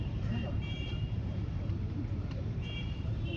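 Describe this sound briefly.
Outdoor background noise: a steady low rumble, with distant voices and a few held high-pitched tones.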